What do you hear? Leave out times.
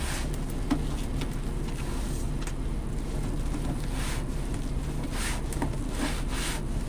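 Scattered soft rustles of plastic deco mesh being scrunched by hand and pushed into a wreath frame, over a steady low background hum.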